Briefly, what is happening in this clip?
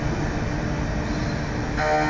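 Mitsubishi VPX indexable end mill side-milling SCM440 alloy steel at 2300 rpm, cutting with a steady ringing tone of several pitches.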